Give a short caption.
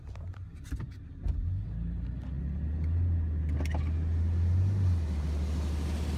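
Off-road 4x4's engine running at low speed while wading through floodwater on a road.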